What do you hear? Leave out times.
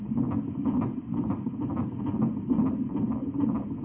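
Fetal heartbeat played through an ultrasound scanner's Doppler.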